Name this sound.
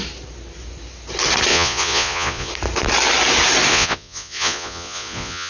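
paper bag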